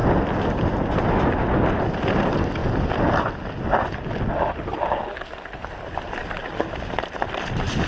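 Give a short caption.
Wind rushing over the microphone while a mountain bike rides down a rough dirt trail, with the rattle of tyres and bike over the uneven ground.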